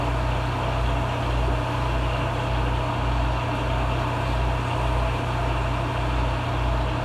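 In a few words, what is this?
appliance hum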